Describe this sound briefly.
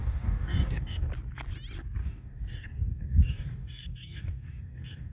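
A spade cutting into turf and soil, with scattered knocks and scrapes as the blade levers out clods.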